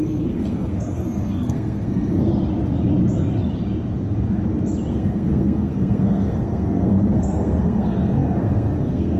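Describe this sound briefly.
A steady low outdoor rumble.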